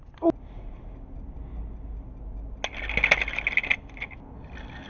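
Freight cars crashing in a rattling, clinking clatter, in a burst about two and a half seconds in and another near the end, after a single sharp knock just under half a second in.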